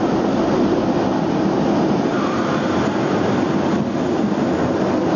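Class 90 electric locomotive hauling Mark 3 passenger coaches past a station platform: a loud, steady rush of wheel and rail noise as the train goes by close to the platform edge.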